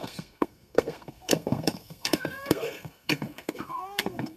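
An irregular series of sharp knocks and clacks, about a dozen, with two short wailing cries, one about halfway through and one near the end.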